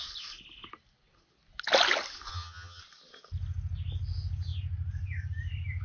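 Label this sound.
water splash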